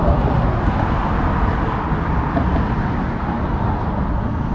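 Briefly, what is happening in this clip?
Steady rumble of road traffic crossing the bridge.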